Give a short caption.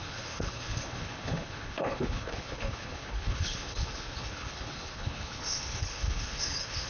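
Outdoor yard noise with wind buffeting the microphone and a high hiss that comes and goes. There are a few knocks of wooden timbers being handled.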